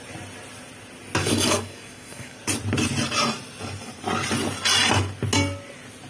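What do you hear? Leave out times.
A metal ladle scraping and knocking against a metal pan as it stirs a thick, cooked rice-flour mixture.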